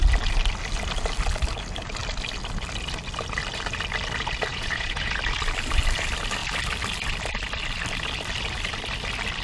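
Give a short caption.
Fish frying in hot oil in a skillet.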